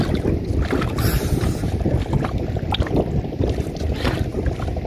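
Wind rumbling on the microphone over water lapping and small irregular splashes against the side of a wooden boat, stirred by a swimmer moving alongside and lifting a bamboo trap.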